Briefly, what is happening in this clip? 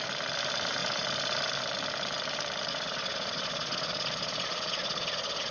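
Small Wilesco D-52 toy steam engine running steadily in a radio-controlled model boat, a rapid even mechanical beat.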